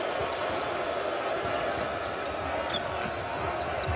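Arena crowd noise with a basketball being dribbled on a hardwood court, and a few short squeaks of sneakers on the floor.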